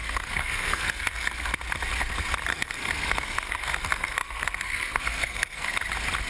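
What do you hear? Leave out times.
Racing kart engine running hard at speed, with a steady rush of wind noise on the helmet-mounted camera's microphone.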